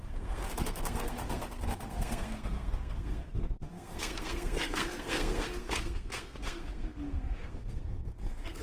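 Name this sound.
car engine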